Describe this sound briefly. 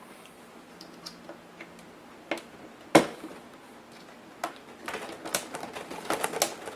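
Sharp plastic clicks and snaps, about a dozen at irregular intervals, as the plastic hinge cover strip above a laptop keyboard is pried loose and its clips pop free.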